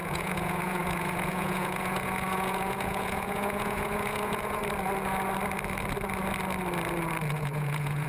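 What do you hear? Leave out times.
Racing go-kart engine running at race speed.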